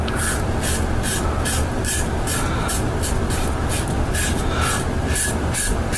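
Razorock Eco safety razor with a Crown half blade scraping stubble through shaving lather on the cheek and neck: short rasping strokes, about three a second. The blade gives serious feedback as it cuts the whiskers.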